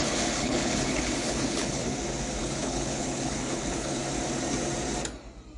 Sound effects > Objects / House appliances
MACHOffc-Samsung Galaxy Smartphone, CU HP LaserJet Pro Printer, Printing Nicholas Judy TDC
An HP LaserJet Pro printer printing.
hp, laserjet, Phone-recording, print, printer